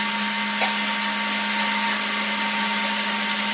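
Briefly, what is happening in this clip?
Milling machine running with a steady hum while cutting a helical gear.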